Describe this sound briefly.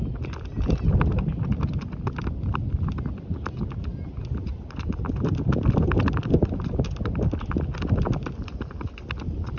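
Gusty wind buffeting a ground-level microphone.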